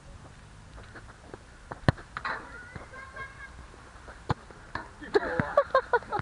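A few sharp knocks of a football being kicked on an outdoor rubber court, then a burst of short shouted calls from players with more knocks near the end.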